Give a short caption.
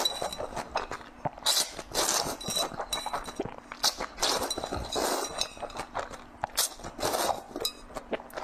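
Close, loud eating sounds of black bean noodles.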